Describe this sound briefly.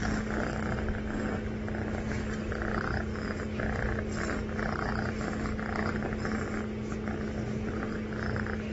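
A domestic kitten purring: a faint, steady, rapid low rumble.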